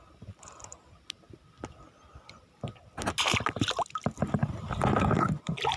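Shallow seawater splashing and sloshing in loud, irregular bursts that begin about two and a half seconds in, after a quiet stretch with a few faint clicks.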